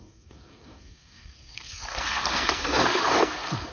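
A nylon cast net with lead sinkers thrown and landing on the river: a spray of splashing that swells for about a second and a half, then stops abruptly.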